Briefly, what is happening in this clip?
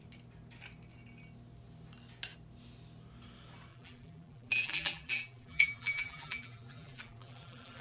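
Stainless steel torch tubes clinking together and being set down on a countertop.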